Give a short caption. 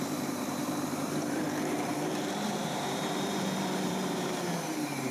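Moulinex Masterchef 750 food processor motor running steadily with an empty bowl.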